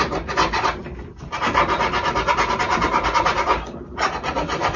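Jeweler's hand file scraping across a cast sterling silver ring in quick, even strokes, about six a second, with short pauses about a second in and near four seconds. It is filing down the top of the ring's raised design to bring it out.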